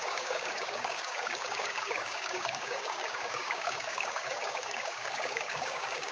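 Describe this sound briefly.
Shallow mountain stream flowing over rock slabs and boulders.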